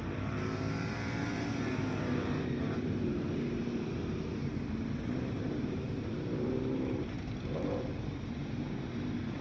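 Motorcycle engine running at low speed, close to the microphone, its pitch rising and falling twice as the throttle opens and closes.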